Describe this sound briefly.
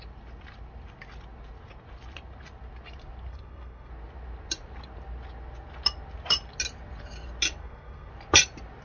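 Eating close to the microphone: chewing, with scattered sharp clinks of a metal spoon and chopsticks against a ceramic rice bowl and plate.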